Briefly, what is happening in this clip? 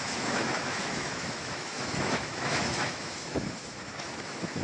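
Heavy storm rain pouring down, a dense loud hiss that keeps swelling and easing.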